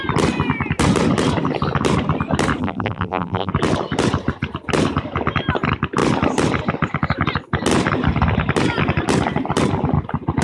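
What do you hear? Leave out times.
Fireworks display: aerial shells bursting in quick succession, a dense run of sharp bangs and crackling.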